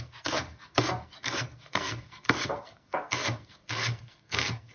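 Chef's knife slicing a red onion into thin slivers on a wooden cutting board: a steady run of short slicing strokes, about two a second.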